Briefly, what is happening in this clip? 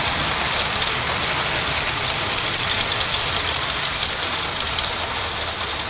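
Hornby OO gauge GWR King Class model locomotive running past with its train: a motor hum.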